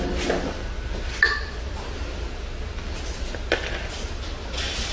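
A single sharp clink of kitchenware with a short ringing tone about one and a half seconds in, then a fainter tap near four seconds, over quiet room tone.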